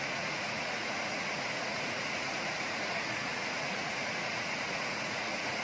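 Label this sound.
dam spillway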